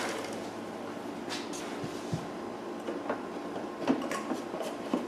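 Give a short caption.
An electric motor spins down.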